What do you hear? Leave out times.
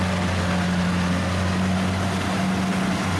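Kubota DC70 rice combine harvester's diesel engine running steadily under load as it cuts and threshes rice, a loud, even drone that holds the same pitch throughout.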